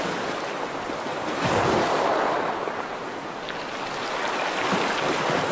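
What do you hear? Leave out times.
Sea waves washing ashore, each breaking and swelling into a rush of surf.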